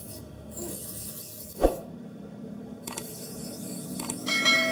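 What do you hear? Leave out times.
Steel cobbler's knife blade being ground on a motor-driven grinder's stone wheel: a steady grinding hiss, broken by a few short gaps.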